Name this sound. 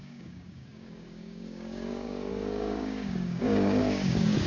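motorcycle engine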